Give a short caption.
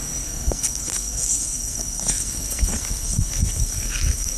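Rabbits scuffling and digging in loose soil close by.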